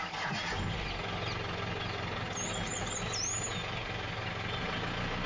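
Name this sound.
vehicle engine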